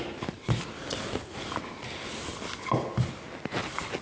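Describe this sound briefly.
Wooden rolling pin rolling out soft shortcrust pastry dough on a floured benchtop, with irregular light knocks and taps as the pin and hands work the dough.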